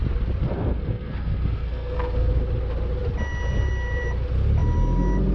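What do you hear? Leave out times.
Clark C25 LPG forklift running.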